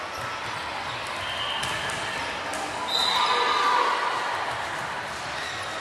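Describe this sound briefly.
Indoor gym ambience during a volleyball match: many voices talking at once, with a volleyball being bounced and struck.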